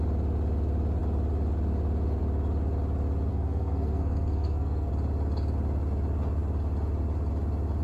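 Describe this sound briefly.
Kenmore 796.41392.511 front-load washing machine in its final spin, the drum turning at high speed with a steady low hum and whir. It is noisier than usual because of a heavy, unbalanced load.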